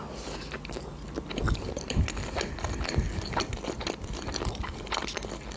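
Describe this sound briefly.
Close-miked chewing of a mouthful of sushi roll.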